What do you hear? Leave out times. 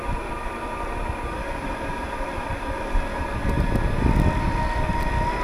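Onboard sound of a radio-controlled Titanic model under way: a steady whine from its electric drive motors.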